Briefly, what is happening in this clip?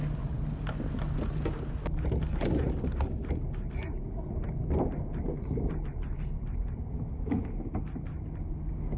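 Steady wind and water noise around a kayak.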